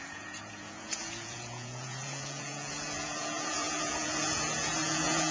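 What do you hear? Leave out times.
Outboard motor (a 1983 Johnson 35 hp) on a small fishing boat.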